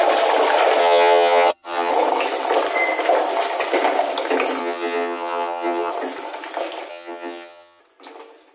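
Beaten egg sizzling in hot oil in a stainless steel kadai, a steady hiss that breaks off for an instant about a second in and fades away over the last couple of seconds as the egg sets.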